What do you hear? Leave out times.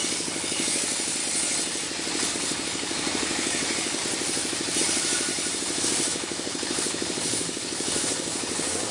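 Band saw cutting through a mahogany log, giving a continuous rasping cut over a machine hum that shifts up and down in pitch.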